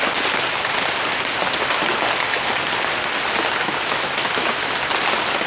Telaya, Veracruz, Mexico - Light Rain
Light rain in a field of bananas trees
AB setup by 2 B&k 4006
Veracruz de Ignacio de la Llave, México, 4 February 2020, 10:00